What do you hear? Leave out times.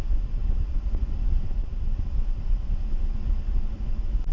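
Truck engine idling, heard from inside the cab as a steady low rumble.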